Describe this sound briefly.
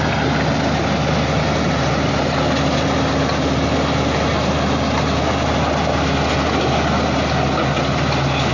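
Komatsu D85ESS crawler bulldozer's diesel engine running steadily under load as the dozer pushes boulders and mud.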